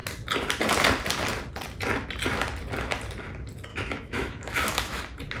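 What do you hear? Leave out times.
Crunching and chewing of small fish-shaped puffed rice crackers with a sweet glaze: a stream of irregular crisp crackles.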